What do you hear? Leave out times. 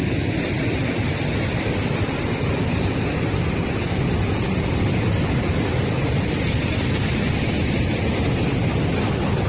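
Heavy Atlantic surf breaking over a rocky shore: a steady noise of churning white water, with wind buffeting the microphone.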